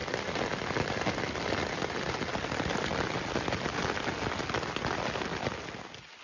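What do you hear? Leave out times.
Rain falling on a tent.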